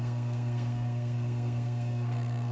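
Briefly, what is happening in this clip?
Steady low electrical hum with no change in level.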